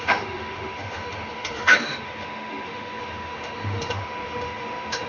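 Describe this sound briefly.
Metal ladle scraping and clinking against the inside of an aluminium pressure cooker as a tomato masala is stirred. Scattered knocks come throughout.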